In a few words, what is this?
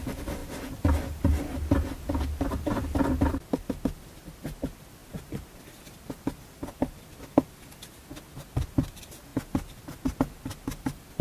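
cardboard handwork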